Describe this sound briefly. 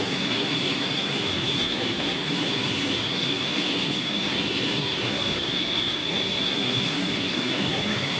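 Twin-engine light aircraft's engines and propellers droning steadily, heard from inside the cockpit, with a steady high-pitched whine above the drone.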